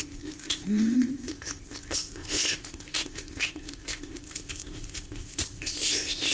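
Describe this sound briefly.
Close-miked chewing and crunching of a person eating by hand, with many short sharp mouth clicks and bites over a steady background hum.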